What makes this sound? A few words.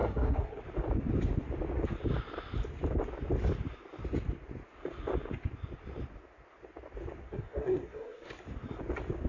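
wind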